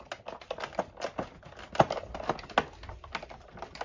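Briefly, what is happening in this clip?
Hand screwdriver driving screws back into a vacuum cleaner's plastic base plate.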